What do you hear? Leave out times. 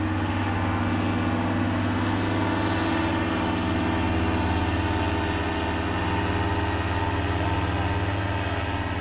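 Paramotor engine and propeller of a powered paraglider running steadily in flight overhead.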